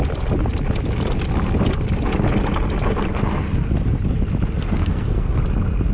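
Wind buffeting the microphone and tyre noise from a full-suspension mountain bike descending a dirt downhill trail at speed, with scattered sharp clicks and rattles from the bike over the rough ground.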